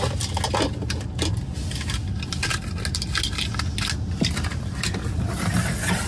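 Handling noise: scattered light clicks, taps and small rattles of objects being handled, over a low steady hum.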